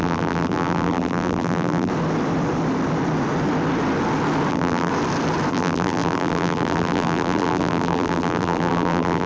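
Jet airliner cabin noise in flight: a steady, even rush of engine and airflow noise with a low hum, heard from inside the cabin.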